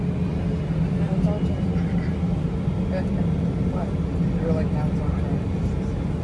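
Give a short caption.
Airbus A320 engines at taxi power, heard inside the cabin: a steady low rumble with a constant humming tone over it.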